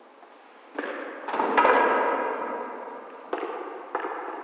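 A series of five sharp knocks, the loudest about two seconds in, each trailing off in a ringing decay.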